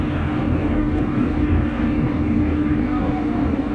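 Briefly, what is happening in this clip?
Steady background hum and hiss with a constant low tone, unchanging throughout, with no distinct events.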